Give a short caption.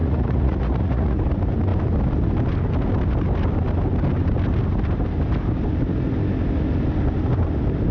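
Motorcycle riding: heavy wind noise on the microphone over the steady drone of the engine.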